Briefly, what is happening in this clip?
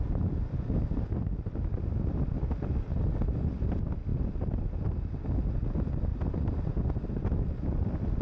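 Wind rushing and buffeting over the camera microphone of a BMW G650GS motorcycle riding at road speed, with the bike's engine and road noise under it.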